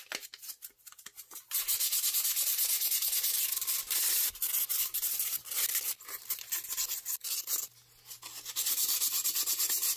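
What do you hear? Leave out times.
Sandpaper rubbed by hand over the sheet-metal body of a Browning machine gun oiler, in quick back-and-forth strokes.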